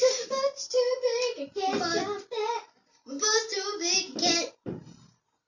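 A young girl singing in short phrases with brief pauses, holding some notes steady.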